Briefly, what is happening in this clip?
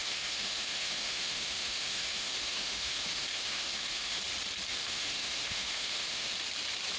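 Apple Orchard Falls, a mountain waterfall, rushing steadily and loud: a dense hiss of falling water.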